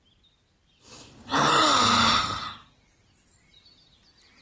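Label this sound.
voice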